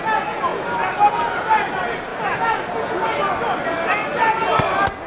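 Arena crowd voices, with shouts and chatter from ringside, during a heavyweight boxing bout. A few sharp knocks come near the end.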